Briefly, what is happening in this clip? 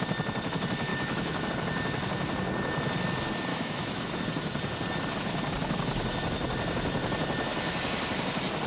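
Boeing CH-47 Chinook twin-rotor helicopter running on the ground with both rotors turning: steady rotor beat under a high turbine whine from its twin turboshaft engines.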